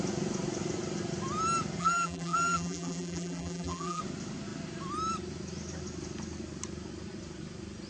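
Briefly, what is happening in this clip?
Baby macaque crying in short, high, arched calls, mostly in quick runs of two or three with pauses between. A steady low hum and a high hiss run underneath.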